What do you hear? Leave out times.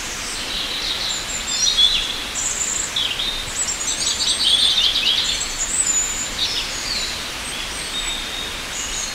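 Several wild birds singing and calling over one another: a steady stream of high chirps, trills and short gliding whistles over a soft background hiss.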